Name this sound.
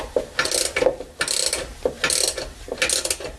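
ratchet wrench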